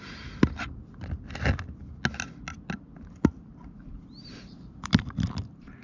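Metal lid of a can of Flex Seal liquid being pried open with a screwdriver: a series of sharp metallic clicks and scrapes around the rim, with a loud click about half a second in, another about three and a half seconds in and one near the five-second mark.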